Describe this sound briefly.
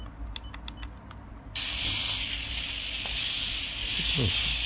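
Radio static hiss from a Sony Walkman's built-in tuner, cutting in and out several times as it switches between stations.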